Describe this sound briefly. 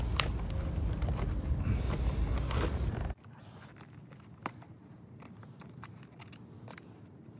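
Close handling sounds of thin wire being twisted by hand around funny pipe on a bird of paradise trunk: scattered small clicks, scrapes and rustles.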